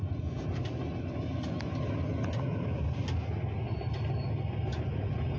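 Steady low rumble of a car's engine and tyres on the road, heard from inside the moving car's cabin, with a few light clicks.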